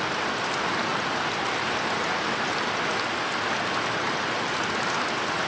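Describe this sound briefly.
Steady rain falling: an even hiss with scattered light ticks of drops.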